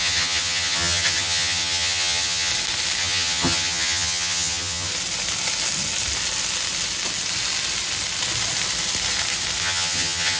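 Hot oil sizzling steadily in frying pans as chips and chicken burger patties fry, with a few faint soft knocks.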